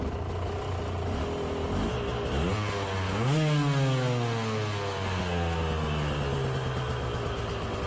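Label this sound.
dirt bike engine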